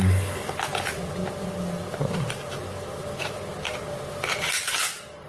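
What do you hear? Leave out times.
Glock 29 Gen 4 pistol being reassembled by hand: the slide is worked back onto the polymer frame, with handling rustle and sharp clicks of metal and plastic parts.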